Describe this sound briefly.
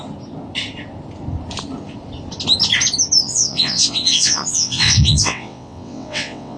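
Small songbirds chirping in a tree.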